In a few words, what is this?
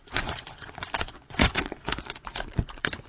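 crisps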